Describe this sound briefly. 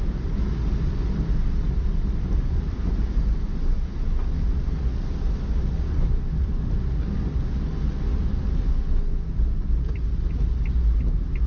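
Car driving on wet city streets, heard from inside the cabin: a steady low road-and-engine rumble with the hiss of tyres on the wet road.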